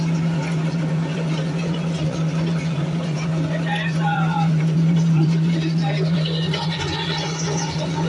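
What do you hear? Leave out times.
Coconut husk shredder running at a steady speed, its three-phase induction motor and belt-driven rotor giving a constant low hum while husk fibre is fed into the hopper.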